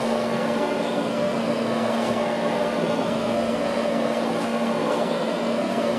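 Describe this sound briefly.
Steady hum of a running machine, with a low drone and a higher whine held at fixed pitch.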